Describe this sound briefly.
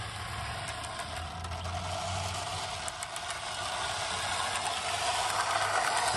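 Lionel O gauge model train running along metal track, a steady whine with the clatter of its wheels on the rails.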